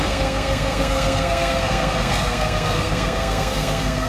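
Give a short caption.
Schwing Stetter SLM 4300 self-loading concrete mixer's diesel engine and hydraulics running steadily under load.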